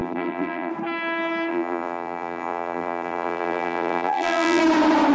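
WAP-7 electric locomotive's horn sounding in a few joined blasts, then, after a short gap filled with the rising rumble of the approaching train, a louder blast about four seconds in whose pitch drops as the locomotive passes at speed.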